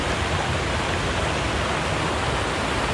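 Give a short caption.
Fast-running stream water rushing steadily over a shallow rocky riffle.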